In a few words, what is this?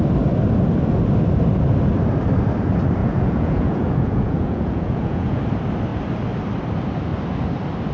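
wind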